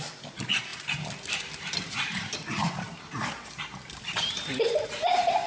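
A pug and a cat sparring on a tile floor: quick clicks and scrabbling of paws and claws on the tiles, with low rough grunting. A louder drawn-out pitched call comes in near the end.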